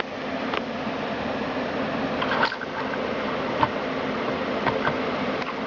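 A steady low hum of room tone, with a few faint short clicks and knocks, one of them a little louder about two and a half seconds in.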